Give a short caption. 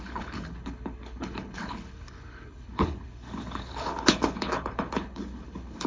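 Metal hood-pin clip and its steel tether cable clicking and rattling as the clip is worked into a hood pin on a car's hood. There is a handful of sharp clicks.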